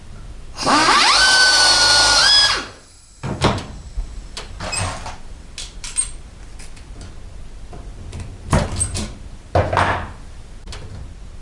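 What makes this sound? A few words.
drill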